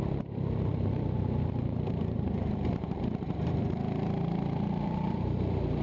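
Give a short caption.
Go-kart engine running hard at full throttle, its pitch rising and falling through the corners.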